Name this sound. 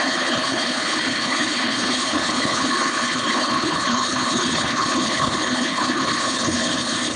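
water tap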